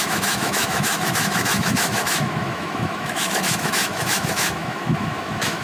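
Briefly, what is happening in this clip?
Cucumber grated on a flat stainless-steel grater plate.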